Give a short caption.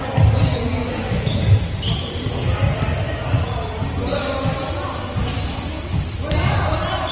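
A basketball bouncing on a hardwood gym floor during play, thumping many times at an uneven pace, with short high squeaks of sneakers and players' voices in the echoing hall.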